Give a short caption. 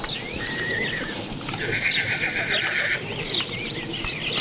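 Outdoor birdsong: many short chirps and whistles.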